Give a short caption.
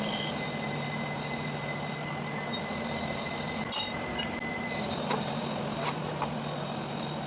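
Occasional light metallic clinks and knocks as the cast front-axle housings, bevel gears and bearings of a Kubota Sunshine 225 tractor are handled and set down on the bench, over a steady low background hum.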